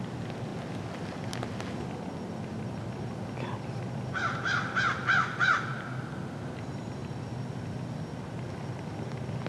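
A crow cawing about five times in a quick run, roughly three caws a second, starting about four and a half seconds in.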